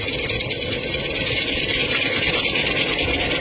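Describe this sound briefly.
Wood lathe spinning a rough wood blank while a hand-held gouge cuts into it: a loud, steady, noisy cutting sound.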